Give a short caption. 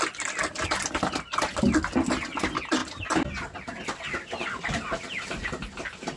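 Chickens calling in a quick run of short, high, falling peeps and clucks.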